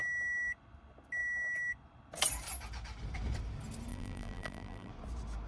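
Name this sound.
car engine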